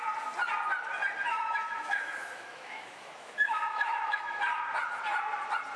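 Small dog barking in rapid, high-pitched yips, with a break of about a second near the middle before the yapping starts up again.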